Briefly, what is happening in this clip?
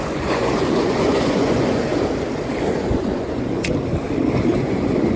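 Sea waves washing and breaking over shoreline rocks, mixed with wind buffeting the microphone.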